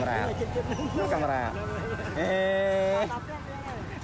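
A vehicle horn sounds one steady note for about a second, a little past halfway through, over people talking in a busy street.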